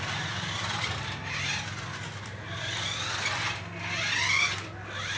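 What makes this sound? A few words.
vehicle engine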